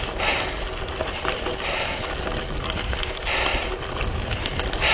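Bicycle riding with low wind rumble on the microphone and the rider's heavy breathing, a hissing breath about every second and a half.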